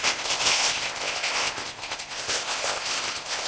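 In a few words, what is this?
aluminium foil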